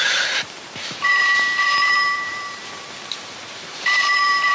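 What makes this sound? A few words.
telephone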